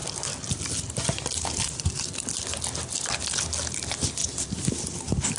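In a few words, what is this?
stirring food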